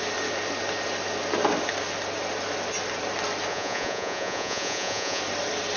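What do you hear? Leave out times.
Scallops and melting butter sizzling in a hot steel frying pan over a gas flame: a steady, dense crackle.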